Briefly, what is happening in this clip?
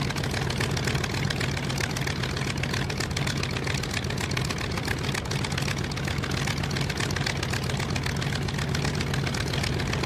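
Focke-Wulf Fw 190 A-8's radial piston engine idling steadily on the ground after start-up, with a low, even drone.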